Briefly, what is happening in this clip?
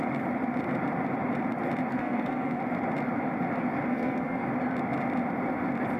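Airliner cabin noise in cruise: a loud, steady drone of jet engines and rushing air.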